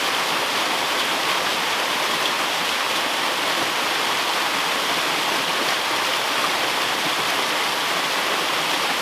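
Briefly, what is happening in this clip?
Small waterfall pouring over rock into a pool: a steady, even rush of falling and splashing water.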